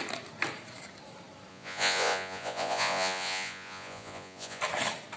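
Cardstock and paper rustling and scraping as the lid is lifted off a handmade explosion gift box and its folded card panels open out, with a few light taps; the longest stretch of rustling starts about one and a half seconds in.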